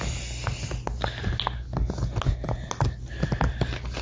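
Irregular series of sharp clicks and pops as the bubbles of a silicone pop-it fidget toy are pressed by hand, about fifteen in a few seconds.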